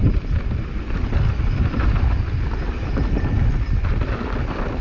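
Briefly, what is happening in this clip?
Mountain bike rolling fast over a dirt singletrack, heard from a camera riding along: steady wind rush on the microphone over the clatter and rattle of the bike on bumps.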